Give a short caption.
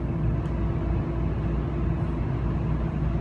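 Steady low mechanical hum with a few constant tones, holding the same pitch and level.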